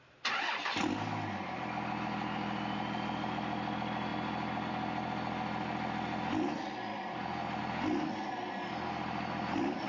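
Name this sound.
diesel engine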